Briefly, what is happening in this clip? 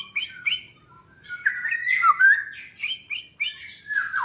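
Straw-headed bulbul (cucak rowo) singing: loud, rich whistled phrases of quick notes sweeping down and up, one after another with only brief pauses.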